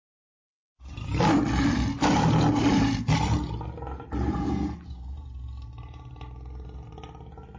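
A lion roaring loudly in several long surges starting about half a second in, then going quieter for the last three seconds before cutting off.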